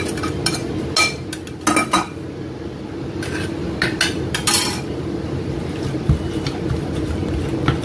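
Metal spoon clinking and scraping against bowls and plates at irregular intervals while spice pastes are combined: a few sharp, ringing clinks and softer knocks, with a steady low hum underneath.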